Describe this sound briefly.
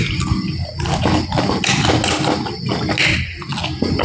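Close-miked chewing of crispy fried popcorn chicken, with sharp crunches of the breaded coating scattered throughout.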